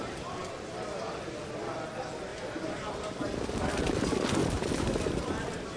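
Hoofbeats of a trotting harness horse on the dirt track, growing louder about three and a half seconds in, under faint background voices.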